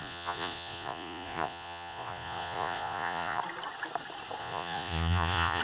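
Underwater sound around a scuba diver: muffled gurgling water noise with scattered sharp clicks, and a louder low rumble about five seconds in.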